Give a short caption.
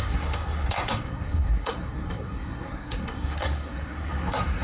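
Scattered sharp clicks and taps, about seven of them, from hands working at a two-stroke outboard racing engine that is not running, over a low steady rumble.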